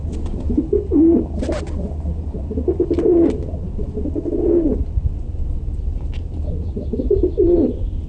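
Rock pigeons cooing: low, throaty phrases repeating every couple of seconds, with a few sharp clicks between them.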